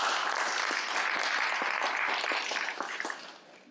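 Audience applauding: many hands clapping, fading away near the end.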